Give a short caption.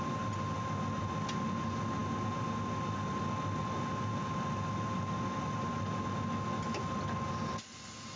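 In-cab running noise of a BB 17000 electric locomotive moving slowly through a depot yard.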